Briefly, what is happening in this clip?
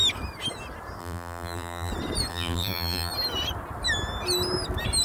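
A flock of gulls and Canada geese calling in repeated bursts of high, squealing cries, over a steady low rushing noise.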